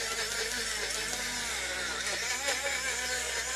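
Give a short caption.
Portable USB rechargeable bottle blender with a six-blade assembly running on its small battery motor, blending chunks of watermelon and pineapple. Its whir is continuous, and its pitch wavers up and down.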